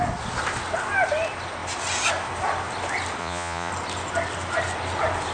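A dog giving many short, high yips and whines, excited as it waits for a thrown frisbee.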